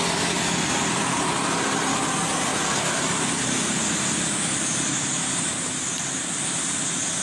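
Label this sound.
traffic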